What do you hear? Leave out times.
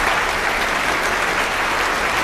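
Audience applauding in a concert hall, a steady, unbroken clapping.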